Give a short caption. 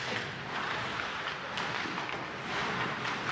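Ice hockey play: skate blades scraping and carving the ice, with scattered sharp clacks of sticks and puck.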